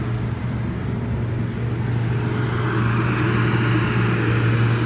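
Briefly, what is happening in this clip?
Construction machinery running steadily next door with a low drone.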